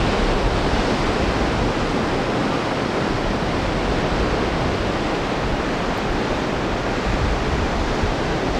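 Ocean surf washing and breaking around rocky sea stacks, a steady rush of water that cuts off suddenly near the end.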